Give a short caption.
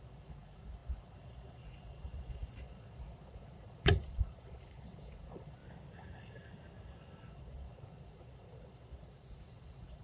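A pitched steel horseshoe landing in the sand pit beside the stake.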